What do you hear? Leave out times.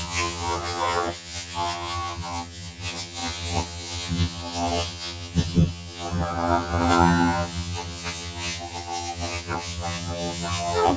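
Young chickens clucking and calling repeatedly in short pitched cries, with many small clicks around them.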